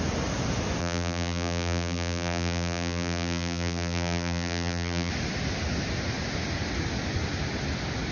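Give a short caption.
Steady roar of a large waterfall, Blackwater Falls, pouring over its rock ledge into rapids.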